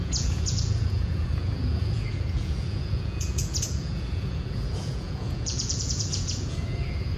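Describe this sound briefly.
Outdoor forest ambience.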